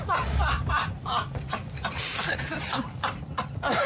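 A person breaking into stifled laughter mid-sentence, unable to hold it in: quick, short, pitched giggles, then a loud breathy burst of laughter a little after two seconds.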